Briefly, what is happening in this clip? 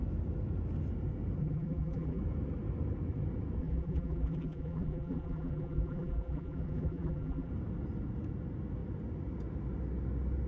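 Jet airliner cabin noise: the steady roar of the turbofan engines and the airflow, heard from a seat over the wing, with a faint steady whine above it.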